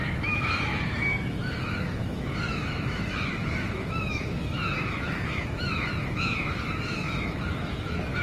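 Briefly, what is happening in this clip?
Many crows cawing, their calls overlapping with hardly a break, over a steady low city hum.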